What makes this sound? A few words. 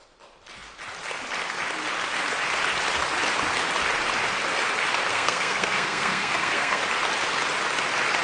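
audience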